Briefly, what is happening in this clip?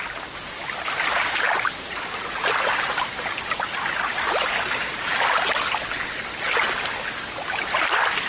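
Small waves lapping irregularly against the lakeshore, a scatter of soft splashes.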